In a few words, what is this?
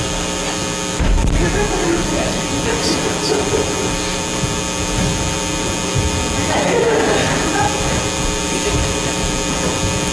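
mains hum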